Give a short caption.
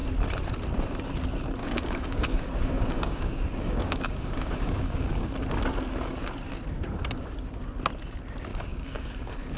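Mountain bike descending a dry dirt trail: steady wind rushing over the camera microphone and tyres rolling on loose dirt and gravel, with scattered clicks and rattles from the bike over bumps.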